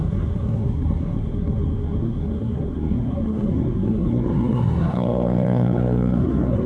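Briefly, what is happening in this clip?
Motorcycle engine running steadily while riding.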